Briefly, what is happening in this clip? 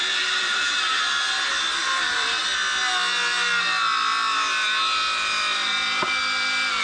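Circular saw cutting through a 4-inch timber fence post at its widest bevel. Its motor whine dips and recovers in pitch as the blade labours in the wood.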